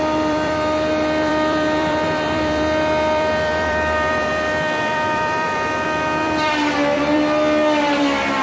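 Stationary spindle moulder (shaper) running with a steady high whine. About six and a half seconds in, a board is fed into the cutter for a 45-degree edge: the whine drops in pitch under the load and a rush of cutting noise comes in.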